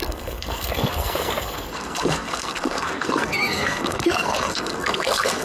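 Shallow river water trickling and splashing around hands as a hooked coho salmon is handled and unhooked at the water's edge, with a few sharp splashes about two, four and five seconds in.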